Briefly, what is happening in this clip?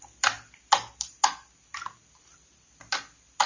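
Clear glitter slime being folded, stretched and pressed by hand, making irregular sticky clicks and pops that come in clusters, with short quieter gaps between.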